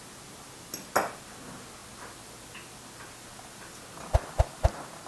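Scattered clicks and light knocks of cutlery and plates on a dinner table, with three sharp thumps in quick succession about four seconds in.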